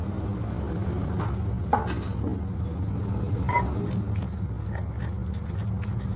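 Stone pestle crushing fresh chillies, tomatoes and shallots in a stone mortar (ulekan and cobek) to make sambal, with soft crunching and squishing strokes in the second half. A metal spoon clinks sharply against the stone twice before the grinding starts, over a steady low hum.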